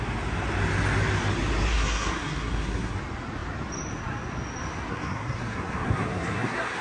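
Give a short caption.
Street traffic noise: vehicles passing with a low engine rumble.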